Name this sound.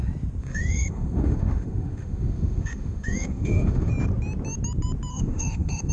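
variometer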